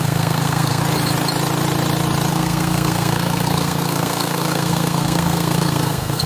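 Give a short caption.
Motorcycle tricycle's engine running steadily as it rides along, with a rattly, buzzing note under heavy wind noise on the microphone.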